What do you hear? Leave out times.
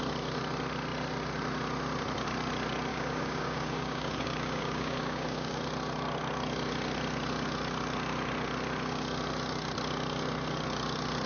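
8.5 hp walk-behind flail mower running steadily under load while its 60 cm flail rotor cuts tall grass.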